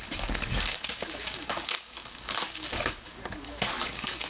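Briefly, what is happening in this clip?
Cardboard trading-card boxes being handled.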